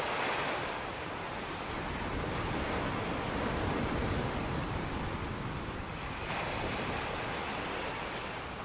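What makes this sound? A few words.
ocean waves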